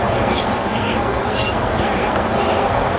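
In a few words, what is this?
bird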